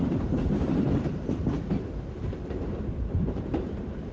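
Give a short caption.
New York City subway train running past on an elevated viaduct, its wheels clattering along the rails. Loud for most of the time.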